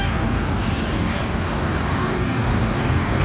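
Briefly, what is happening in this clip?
Steady rumble of road traffic.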